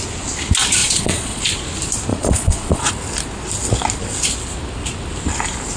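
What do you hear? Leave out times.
Goat grazing, tearing at grass and weeds.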